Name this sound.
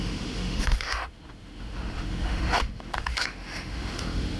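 motorcycle engine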